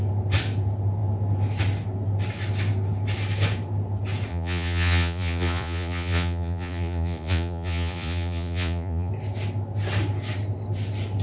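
Small irregular taps, clicks and rustles of dough being handled and shaped by hand on a kitchen counter, over a steady low hum.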